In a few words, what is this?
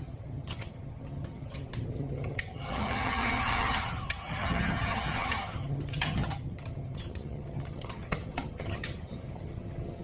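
heat gun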